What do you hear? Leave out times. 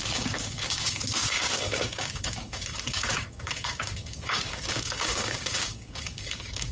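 Plastic shrink-wrap being torn and crumpled off a Blu-ray case.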